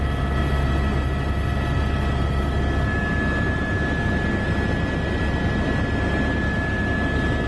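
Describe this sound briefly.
Helicopter turbine engine and rotor in steady flight, heard from inside the cabin: a loud, even deep drone with several constant high whining tones over it.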